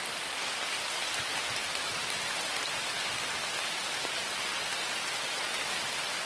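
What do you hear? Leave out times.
Heavy rain falling steadily, with scattered drop clicks in the downpour.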